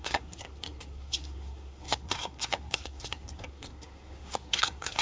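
A deck of tarot cards shuffled by hand, overhand: a fast, irregular run of crisp card clicks and flicks in flurries, busiest about two seconds in and again around five seconds in.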